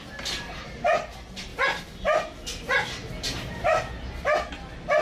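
A dog barking over and over in short, evenly spaced barks, about three barks every two seconds.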